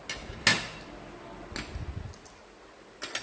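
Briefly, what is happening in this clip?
Painted metal pieces being set down by hand on a sheet-metal cat-shaped clock panel: a few sharp metallic clacks.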